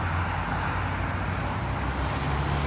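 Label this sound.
traffic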